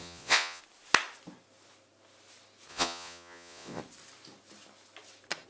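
A few sharp knocks and taps, about five in all, the loudest near the start, as things are handled on a coffee table in a small room.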